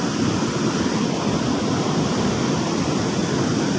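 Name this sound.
stream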